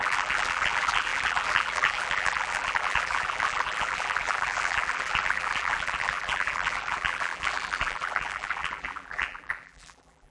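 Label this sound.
applause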